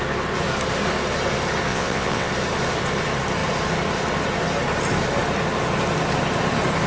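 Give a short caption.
Steady, unbroken running noise of a 15-inch-gauge railway locomotive close by, with a low, even hum under it.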